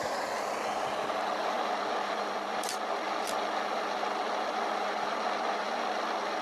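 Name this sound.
static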